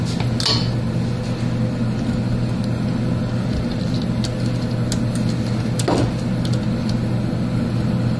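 Two sharp clicks of small parts or tools being handled during disassembly of the laser machine, about half a second in and again past the midpoint, over a steady low hum.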